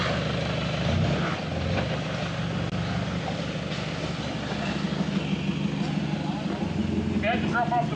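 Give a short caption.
A Toyota Hilux's engine running steadily at low revs as the four-wheel drive creeps down a steep bank into a muddy pit.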